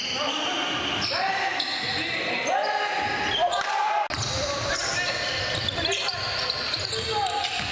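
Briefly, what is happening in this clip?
Basketballs bouncing on a hardwood gym floor during play, with players' voices calling out, echoing in a large hall.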